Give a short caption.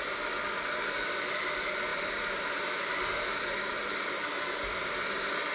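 Electric hand mixer running steadily, its beaters working a flour mixture in a stainless steel bowl.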